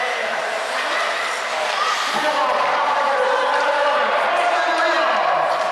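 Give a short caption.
Spectators chattering and calling out at an indoor ice hockey game, with sharp knocks of sticks and puck against the boards.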